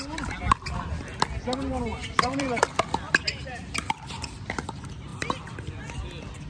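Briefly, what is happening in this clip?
Pickleball rally: an irregular string of sharp pops from paddles striking the hollow plastic ball.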